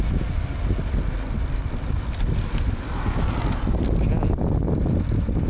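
Wind buffeting the microphone of a handlebar-mounted camera on a moving e-bike, an uneven low rumble mixed with tyre and road noise.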